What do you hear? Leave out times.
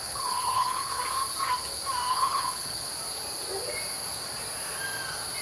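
Steady chorus of insects, a continuous high buzz at two pitches, the higher one pulsing evenly. Over it birds call.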